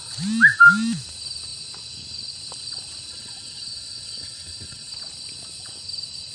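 Night insect chorus, a steady high trilling in two pitch bands with an even pulsing rhythm. About half a second in come two loud, short, low swooping calls in quick succession.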